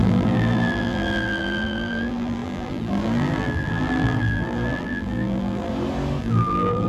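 Toyota HiAce van sliding on a wet skidpan: the engine revs up and down while the tyres give three long squeals, each sagging slightly in pitch.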